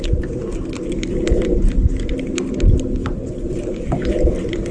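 Fishing reel being wound in to work a lure, with many light, irregular clicks over a faint low hum.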